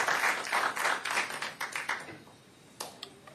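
Audience applauding, the clapping dying away about two seconds in, followed by a couple of sharp taps.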